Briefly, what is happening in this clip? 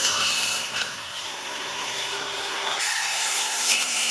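Portable jobsite table saw running and crosscutting pine boards, with a shop vacuum pulling dust through an overhead blade hood.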